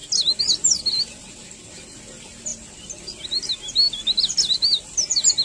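A small songbird twittering: quick, high, wavering chirps strung together in rapid runs. A short run comes in the first second, and a longer one starts about three and a half seconds in.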